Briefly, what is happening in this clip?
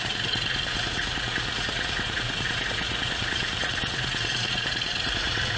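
Kubota tractor's diesel engine running steadily as the front loader is operated, getting gradually louder.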